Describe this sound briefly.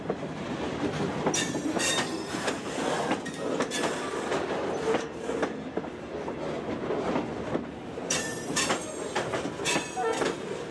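Freight train cars, boxcars and centerbeam flatcars loaded with lumber, rolling past close by: a steady rumble of wheels on rail broken by many sharp clacks as the wheels cross rail joints.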